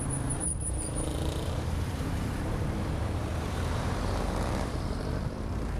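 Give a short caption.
Riding a Honda Genio scooter through city traffic: the scooter's engine runs along with the sound of surrounding cars and jeepneys under a steady low rumble.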